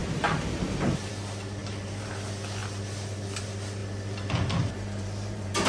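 Light clicks and knocks of hands and food working in a stainless-steel hotel pan, with a cluster of louder knocks near the end. A steady low electrical hum comes in about a second in.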